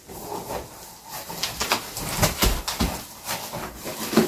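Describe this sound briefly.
Irregular rustling and crinkling of foil-faced insulation sheets being handled and pressed flat by gloved hands, with small knocks and clicks.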